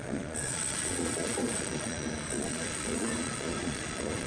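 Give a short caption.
Electric locomotive and passenger coaches moving out over station tracks.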